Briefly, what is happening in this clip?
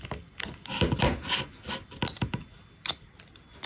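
Small plastic parts being handled and fitted by hand.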